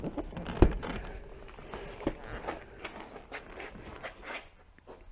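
Irregular clicks, knocks and rustling from hands and tools working inside a car's cabin as the driver's seat is taken out, with one sharp knock about half a second in.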